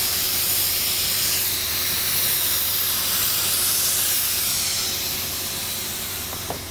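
Compressed-air spray gun hissing steadily as it sprays activator over hydrographic film floating on the dip-tank water, the step that liquefies the film just before the dip. The hiss cuts off at the very end.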